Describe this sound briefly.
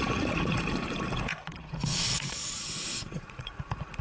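A scuba diver breathing through a regulator, heard underwater.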